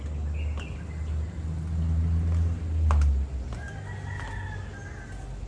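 A rooster crowing once, faintly, its call held for about a second and a half in the second half, over a low rumble that swells about three seconds in.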